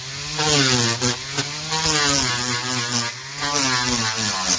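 Small power tool spinning a sanding disc against a plastic motorcycle fairing, sanding down the filled repair over a crack: a motor hum whose pitch sags and recovers as the pad is pressed on, with rasping sanding noise in repeated strokes. The tool cuts off just before the end.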